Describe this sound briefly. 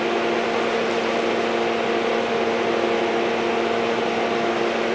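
Steady machine hum made of several held tones over an even hiss, unchanging throughout.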